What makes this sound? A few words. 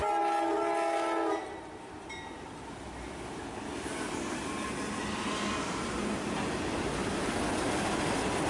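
freight train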